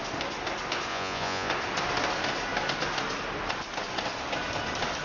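Factory dismantling-line noise: machinery running under a steady clatter of small metal knocks and clicks as washing machines are taken apart.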